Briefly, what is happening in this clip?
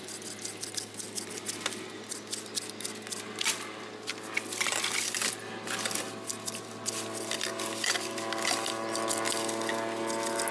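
A small engine running steadily at low speed.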